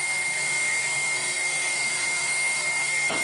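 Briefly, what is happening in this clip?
Airliner engines running at an airport.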